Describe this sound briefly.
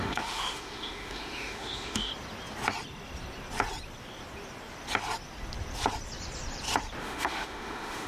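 Kitchen knife dicing tomatoes on a wooden cutting board.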